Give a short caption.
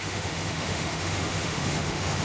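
A 1970 Plymouth Road Runner's 383 cubic-inch big-block V8 is started.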